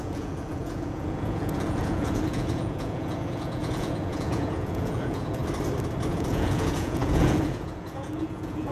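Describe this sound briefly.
Mercedes-Benz Citaro C2 Hybrid Euro 6 city bus running.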